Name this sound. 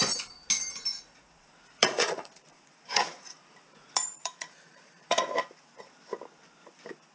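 hammer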